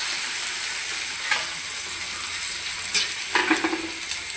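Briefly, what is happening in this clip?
Sweet corn vadas deep-frying in hot oil, a steady sizzle, with a few brief clinks.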